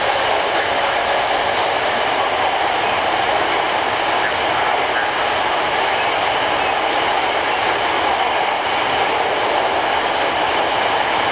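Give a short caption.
Hankyu 8300 series electric train heard from inside the car as it pulls away.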